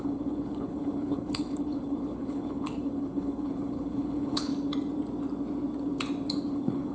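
Close-miked chewing of a mouthful of food: soft wet squishes with sharp mouth clicks every second or two, over a steady low hum. A short voiced 'mm' comes near the end.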